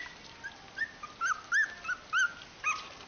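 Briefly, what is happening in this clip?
Kooikerhondje puppies in their third week squeaking and whimpering in short, high calls.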